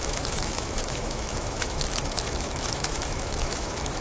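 Snowfall outdoors: a steady low rumble with many light, irregular ticks of falling snow, several a second.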